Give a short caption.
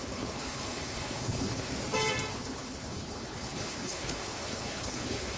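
Heavy rain pouring steadily onto pavement, with storm runoff streaming across the ground.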